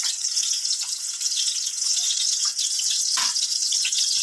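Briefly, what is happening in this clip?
Slices of Spam frying in hot oil in a pan.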